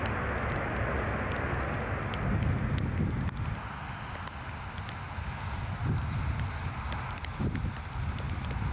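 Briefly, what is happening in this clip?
Twin-engine widebody jet airliner landing on a wet runway: steady engine rumble with tyre spray.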